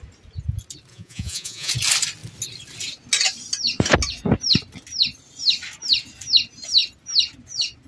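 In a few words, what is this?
bird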